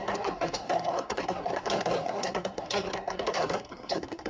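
Two metal-wheeled Beyblade spinning tops battling in a plastic stadium: rapid, irregular clacking as they collide and skid against each other and the stadium floor, over a steady whir of spinning.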